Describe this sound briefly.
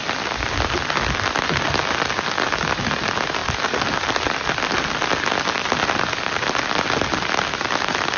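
Steady rain falling, a continuous hiss dotted with the ticks of single drops.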